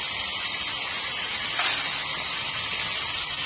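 Chopped mushrooms sizzling steadily in butter in a frying pan, with one light click a little under two seconds in.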